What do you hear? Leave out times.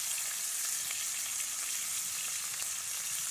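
Food sizzling steadily in a frying pan over a campfire while it is stirred with a utensil.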